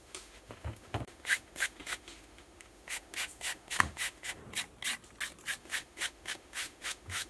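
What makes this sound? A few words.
stirring spoon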